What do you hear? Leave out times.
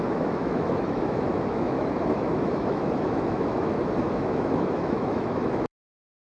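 Shallow rocky stream rushing over boulders and small cascades: a steady, unbroken rush of water.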